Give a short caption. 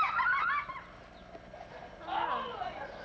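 High-pitched voices calling out, without clear words.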